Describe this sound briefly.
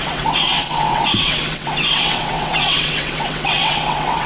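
Several wild birds calling in dry bush.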